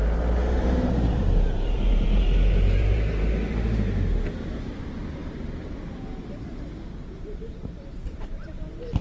Molėtai, Lithuania, at the lake
a soundscape at the frozen lake